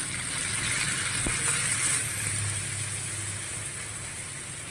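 Crabs sizzling in a hot pan as coconut milk is poured over them. The sizzle swells at first, then slowly dies down as the milk covers the pan.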